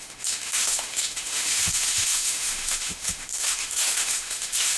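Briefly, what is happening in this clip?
Foil trading-card pack wrappers crinkling and crumpling as hands tear them open and handle them. The crackling runs on throughout, with many sharp crinkles.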